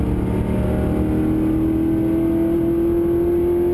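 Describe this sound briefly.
Holden V8 race car engine heard from inside the cabin, pulling hard on the track, its pitch climbing slowly and steadily as the car accelerates.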